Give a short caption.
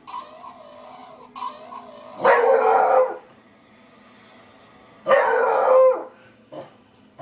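A beagle barking.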